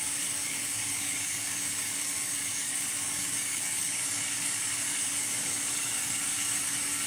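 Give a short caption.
Large sawmill band saw cutting through a sugi (Japanese cedar) log. A loud, steady noise of the blade in the wood, with a low hum under it.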